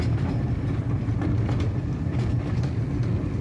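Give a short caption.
15-inch gauge miniature railway train running, heard from aboard an open wooden carriage: a steady low rumble of the wheels on the track.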